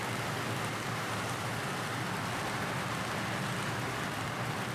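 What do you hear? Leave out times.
HO scale model trains running on the track: the steady whir and rumble of locomotive motors and wheels on rail, even and unbroken.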